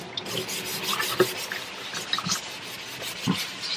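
Kitchen faucet running briefly, then shut off, followed by faint scratchy rubbing of a scrubber and cleaning paste on a stainless steel sink basin.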